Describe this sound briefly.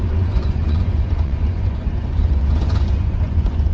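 Scania OmniLink K230UB single-deck bus heard from inside the saloon: its diesel engine and ZF automatic gearbox running as a steady low drone, mixed with road noise and a few knocks and rattles.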